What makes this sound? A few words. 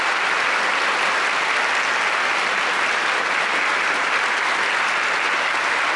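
applause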